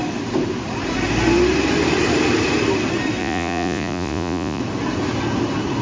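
Tata 1109 truck's diesel engine running under load as the truck pulls out of the mud, swelling up and easing off about one and a half seconds in.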